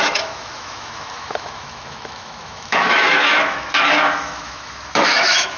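Metal spatula scraping across a hot flat-top griddle as fried rice is pushed into a container, in four strokes: one right at the start, then three close together in the second half.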